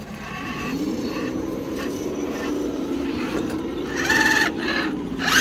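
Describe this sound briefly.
RC crawler's electric motor and gearbox whining as it drives.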